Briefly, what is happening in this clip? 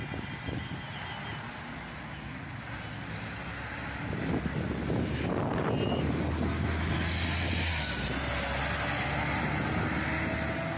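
Steady road traffic on a city bridge, with cars and trucks driving by.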